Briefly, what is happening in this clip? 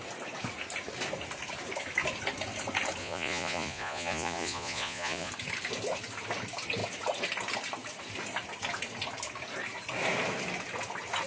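Farmyard background of short animal calls.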